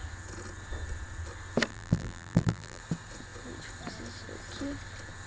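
A few sharp computer-mouse clicks, four in just over a second, picked up by a desk microphone over a steady low hum and hiss.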